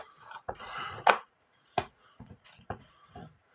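Handling noise: a scattered series of clicks and light knocks as a cordless drill holding a wire pin is moved about and brought up to a brass clock movement. The loudest is a sharp click a little over a second in.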